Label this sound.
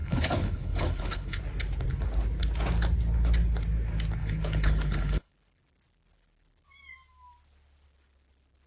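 kitten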